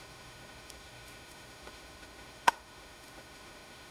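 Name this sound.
knife chopping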